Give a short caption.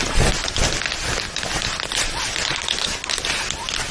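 A pair of black storks mating on their stick nest.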